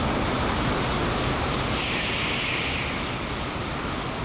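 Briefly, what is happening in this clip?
Shinkansen bullet train passing through the station at full speed without stopping.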